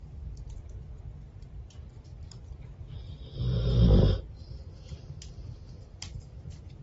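Cane Corso snoring in its sleep: one loud, deep snore about three and a half seconds in, lasting under a second, with faint scattered clicks around it.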